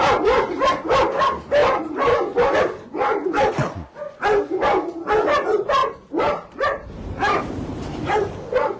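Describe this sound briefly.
Several kennelled dogs barking together in a dense run of overlapping barks.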